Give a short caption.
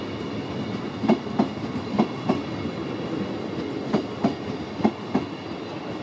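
Venice Simplon Orient Express coaches rolling past on the rails, their wheels knocking over the rail joints in a steady clickety-clack.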